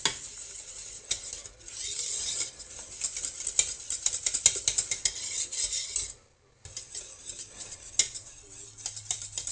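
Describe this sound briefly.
Wire whisk beating a thick cheese mixture in a stainless steel saucepan, its wires scraping and ticking against the metal pot. The whisking comes in spells, stopping briefly several times.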